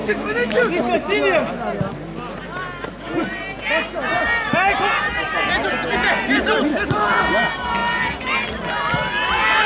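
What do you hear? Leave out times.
Men's voices shouting and calling across the pitch, several overlapping, with scattered background talk. A few sharp knocks stand out among them.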